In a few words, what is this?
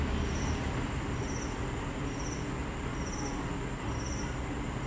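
cricket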